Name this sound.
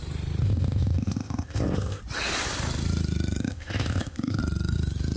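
leopard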